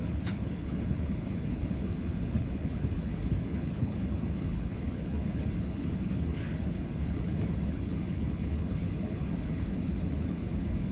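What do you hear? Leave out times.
Steady low cabin rumble of a Boeing 737-800 with its CFM56-7B engines running, at an even level throughout. A few faint clicks sound over it.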